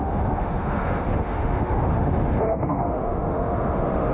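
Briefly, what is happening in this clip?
Wind buffeting an action camera's microphone, with water rushing under a stand-up paddleboard as it rides a breaking wave.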